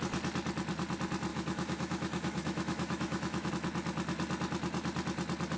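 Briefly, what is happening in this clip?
Nitromethane-fuelled Top Fuel Harley V-twin drag-bike engine idling loud and steady as a rapid, even string of sharp firing pulses, like machine-gun fire, between its burnout and its launch.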